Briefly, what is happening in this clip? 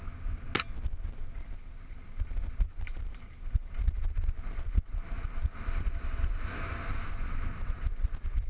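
Mountain bike descending a rocky dirt trail: wind buffeting the body-mounted camera's microphone.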